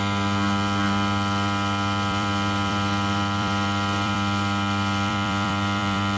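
Homemade spot welder's transformer, a rewound 140 A arc-welder transformer, humming steadily under heavy load as it drives current through a high-tensile steel bolt clamped between its copper electrodes, heating the bolt until it glows.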